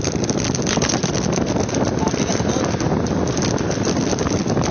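Wind buffeting the microphone over a steady road rumble while riding along a street.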